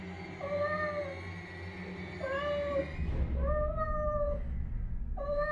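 Recorded cat meows played through a small speaker: four drawn-out, plaintive meows, about one every one and a half seconds.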